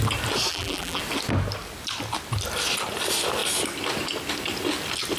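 People eating braised chicken: chewing and mouth smacking, with many small, irregular clicks.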